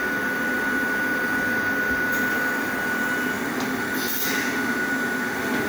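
Hakone Tozan Railway 100-series electric train pulling away from a standstill, its running noise carrying a steady high whine. A short hiss comes about three and a half seconds in.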